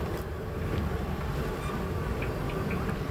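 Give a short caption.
Battered tempe mendoan deep-frying in a wide steel wok of hot oil, sizzling with faint scattered crackles over a steady low roar from the gas burner beneath.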